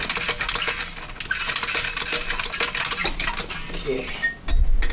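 Metal suspension parts and tools clinking and rattling as the front steering knuckle is handled and lifted toward a new upper control arm, with a louder, heavy low thudding for about a second near the end.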